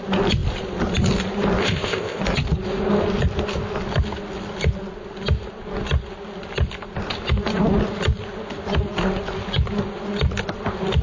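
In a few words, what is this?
hornet swarm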